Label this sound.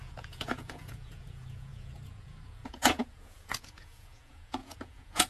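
hand tools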